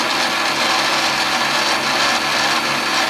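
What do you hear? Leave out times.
3D printer running a print: its stepper motors whine in tones that shift as the print head changes moves, over a steady whir from the hotend's cooling fan.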